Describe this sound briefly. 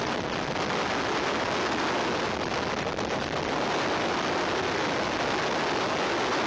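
Motorboat under way.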